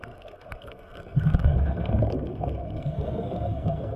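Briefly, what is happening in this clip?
Scuba diver breathing out through a regulator underwater.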